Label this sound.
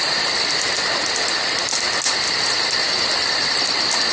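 owl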